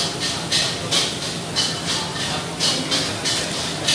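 Busy food-court background noise: a steady din broken by a run of short, sharp hisses, two or three a second.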